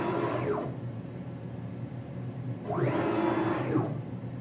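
NEMA-34 stepper motors driving a CNC router's X axis in rapid moves at 1000 inches per minute. The motors give a whine that rises in pitch as the axis accelerates and falls as it slows, once ending about a second in and again from about three to four seconds in. This is the backed-off maximum speed, set well below the 1,600 in/min where the motors lost steps.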